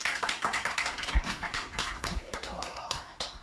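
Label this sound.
clapping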